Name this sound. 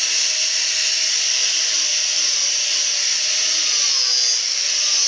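angle grinder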